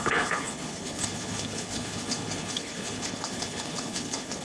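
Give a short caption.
Plastic flour sieve being shaken and tapped while sifting gram flour.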